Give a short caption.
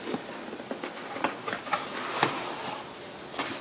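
Hard cardboard box being torn open along a knife-cut seam: faint scraping and rustling of card, with a few soft snaps.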